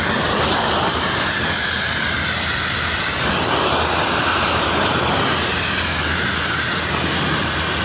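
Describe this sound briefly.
Ice-dam steamer wand blasting a jet of steam onto ice and snow on a shingle roof.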